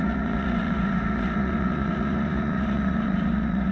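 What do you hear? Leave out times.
BMW R1200 boxer-twin motorcycle engine running steadily at cruising speed.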